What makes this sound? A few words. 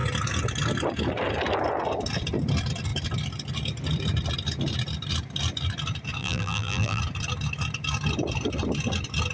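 car engine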